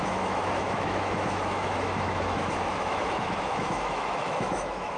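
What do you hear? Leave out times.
Diesel-hauled passenger train running past: a DD51 diesel locomotive's steady engine hum under a rising rumble and rail clatter from its coaches.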